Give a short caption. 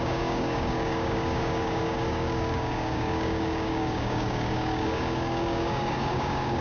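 First-generation Chevrolet S-10 pickup doing a burnout.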